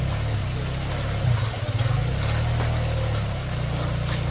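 A steady low rumble, with water trickling and a few faint knocks from the crowd scrambling on the slope.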